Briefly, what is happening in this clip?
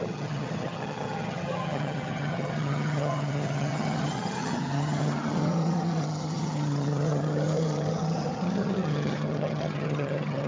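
Engines of vintage military vehicles running in a slow procession, a steady drone.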